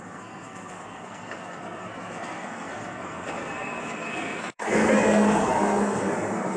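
Road traffic noise: a passing car's tyre and engine sound swelling steadily as it approaches. After an abrupt cut, a louder vehicle passes close by with a low engine hum and fades away.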